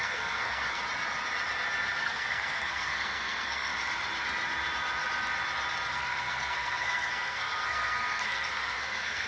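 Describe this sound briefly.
HO scale model freight cars rolling past on the track: a steady clatter of the wheels running on the rails.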